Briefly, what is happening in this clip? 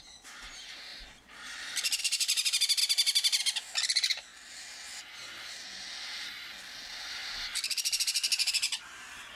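Baby sun conures and cockatiels begging for hand-feeding formula.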